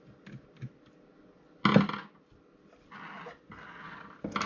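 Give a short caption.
Handling noise on a wooden workbench: small clicks.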